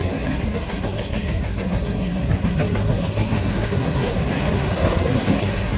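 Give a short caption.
Freight train cars, covered hoppers and tank cars, rolling past close by, their steel wheels rumbling and clacking over the rail joints.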